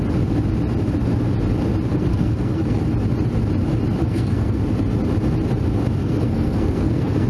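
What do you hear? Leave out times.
Steady in-flight cabin drone of a Boeing 737-500, heard from a seat over the wing: the CFM56-3 turbofan engines and the rush of air along the fuselage, a deep, even noise with a few faint steady hums on top.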